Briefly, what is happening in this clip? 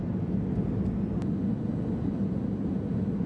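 Steady cabin noise inside an Airbus A320-200 airliner descending on approach: constant engine and airflow noise with a steady low hum.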